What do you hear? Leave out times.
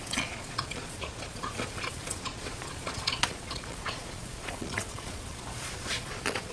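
A person biting and chewing spicy fried chicken with rice and lettuce close to the microphone, with many short crunches.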